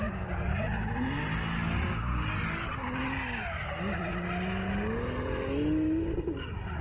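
Drift car's engine revving up and down as it slides sideways through a corner, with tyres skidding and smoking. Near the end the revs climb steadily for a couple of seconds, then drop off.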